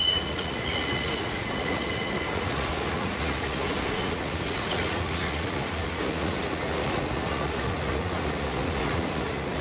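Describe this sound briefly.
R142 subway train running into the station on elevated track, with a steady rumble of wheels on the rails.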